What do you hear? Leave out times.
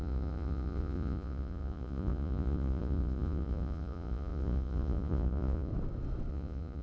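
BMW F800GS parallel-twin motorcycle engine heard from on board while riding.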